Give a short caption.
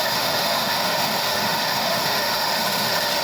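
Turboprop engine of an SMG-92 Turbo Finist running steadily at ground idle, a constant turbine whine over the propeller's noise.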